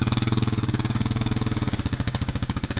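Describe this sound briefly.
Adventure motorcycle engine idling close by, a steady even pulse.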